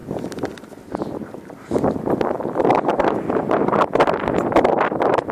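Wind buffeting the microphone in gusts, a rough rumbling rush with crackle, growing louder about one and a half seconds in.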